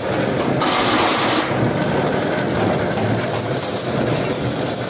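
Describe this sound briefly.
Belt-driven lathe running with a steel disc for a mortar pan mounted on its spindle: a steady mechanical noise.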